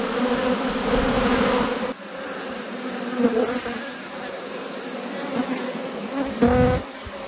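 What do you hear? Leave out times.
Honeybees buzzing over an open hive: a steady, many-voiced hum.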